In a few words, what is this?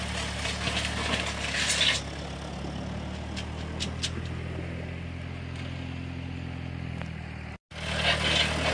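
tractor engine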